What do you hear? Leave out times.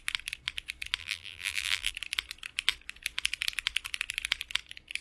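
Fast typing on a Bakeneko60 60% custom mechanical keyboard with JWK Black linear switches, an FR4 plate and GMK ABS keycaps, on a gummy O-ring mount: a 65A O-ring first.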